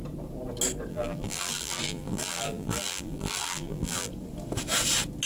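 Metal spoon scraping and scooping food on a paper plate: a series of soft scrapes with a few light clicks.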